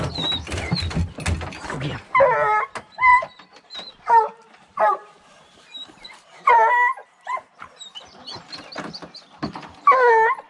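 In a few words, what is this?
dog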